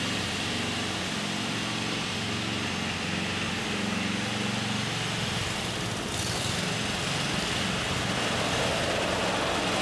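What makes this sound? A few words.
lawn tractor engine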